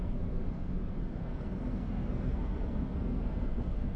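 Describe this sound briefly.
Pickup truck engine and road noise heard from inside the cab: a steady low rumble while driving at low speed.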